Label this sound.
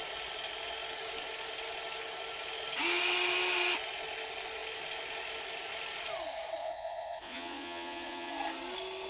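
RC excavator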